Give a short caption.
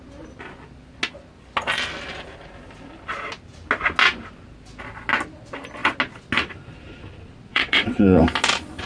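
Small brass and copper scrap parts clinking as they are handled, sorted and set down on a wooden workbench: scattered sharp metallic clicks and taps.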